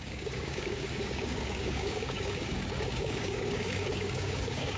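Water running over rocks in a small waterfall creek, a steady rushing splash.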